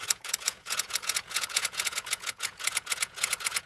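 Typewriter keys clacking in a rapid, even run of keystrokes, about six a second.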